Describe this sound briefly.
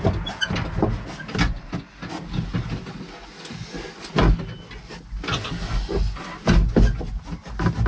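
Irregular knocks, clicks and rattles of hands handling a backhoe's pilot control pedestal and the parts around it in the cab.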